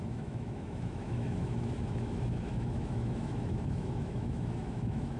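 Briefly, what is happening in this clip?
LG 5-ton split air-conditioner outdoor unit running: a steady hum from the compressor and condenser fan. The system has lost its refrigerant through a leak, so the compressor runs with no pressure on the gauge.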